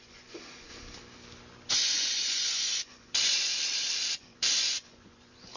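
Aerosol can of starting fluid sprayed onto a rag on the carburetor in three hissing bursts: two of about a second each, then a short one. The engine is being primed because it won't start from cold.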